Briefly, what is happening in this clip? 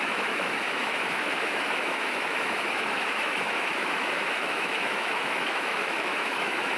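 Shallow rocky stream flowing, with water spilling in a small cascade over a log weir and splashing around a rock: a steady, even sound of running water.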